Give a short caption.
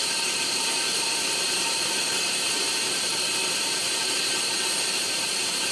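Hwacheon VT-650 vertical CNC turning center machining a cast iron drum.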